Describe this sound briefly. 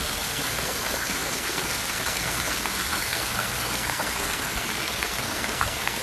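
Swimming pool water jets spraying arcs of water onto the pool surface, a steady splashing and trickling.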